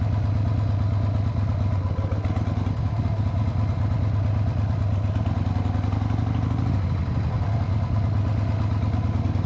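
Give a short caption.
Cruiser motorcycle engine running steadily at low revs while riding slowly, a continuous low engine note.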